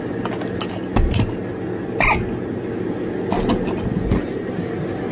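A cockatoo playing with a toy: scattered light clicks and taps of beak and claws, with one louder, short, sharp sound about two seconds in.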